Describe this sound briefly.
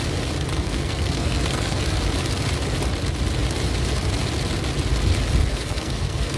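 Heavy rain pouring steadily over a low hum.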